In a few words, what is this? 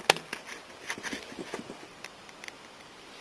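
garden sprayer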